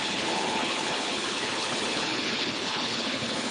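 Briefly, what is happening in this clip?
Wall saw running steadily as it cuts through a wall: a loud, even machine noise with no breaks or changes.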